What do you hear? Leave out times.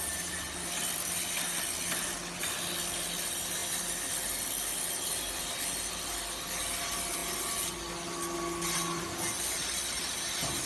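Y83-6300 hydraulic metal-chip briquetting press running with its chip conveyor: a steady motor and pump hum under a continuous scraping hiss of metal shavings.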